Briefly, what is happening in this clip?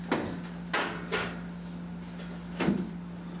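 Sharp knocks, about five at uneven intervals.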